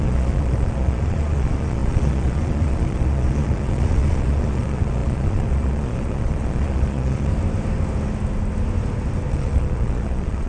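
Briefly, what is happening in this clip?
1960 Chrysler Saratoga's V8 running on the road, heard from inside the cabin over tyre and road noise.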